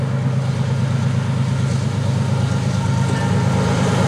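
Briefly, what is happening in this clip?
Two GE ES44C4 diesel locomotives passing at speed at the head of an intermodal train.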